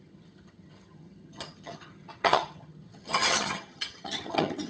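Tools and odds and ends being picked up, moved and set down on wooden workshop shelves. A few light clicks, then from about two and a half seconds in a sharp knock and a run of clattering and knocking of hard objects.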